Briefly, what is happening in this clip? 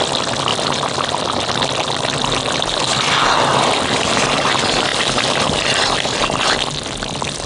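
Stingray curry simmering in a kadai with a steady sizzle.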